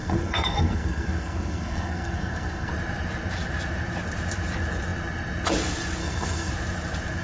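Cooking utensils clinking a few times against a bowl about half a second in, then a single sharper knock about five and a half seconds in that fades out, over a faint steady hum.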